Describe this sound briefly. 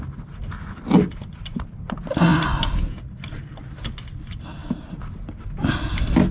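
Hand ratchet on a swivel and extension clicking in short irregular runs, with metal tool clinks and knocks, as a bolt is turned down until it is tight.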